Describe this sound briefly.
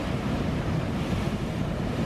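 Sea waves breaking against rocks and surf foaming around them: a continuous, steady rush of water.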